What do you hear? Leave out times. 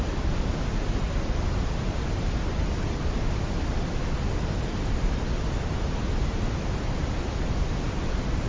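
Brown noise: a steady, even rushing hiss, deep and heavy in the bass and falling away toward the treble, with no change throughout.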